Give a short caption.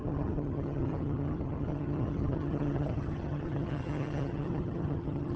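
Motor vehicle engine running without a break, its hum drifting slowly up and down in pitch over a low road rumble.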